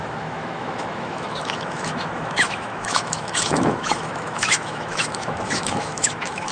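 Cheese curds squeaking against the teeth as they are chewed close to the microphone: a string of irregular short squeaks and clicks, the squeak of curds at the right temperature. A steady car road hum runs beneath.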